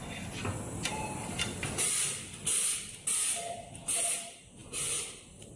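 Fiber laser welding machine firing a run of welds on cable connectors: five short hissing bursts, roughly one every 0.7 s from about two seconds in, each starting sharply and fading, over a softer steady hiss.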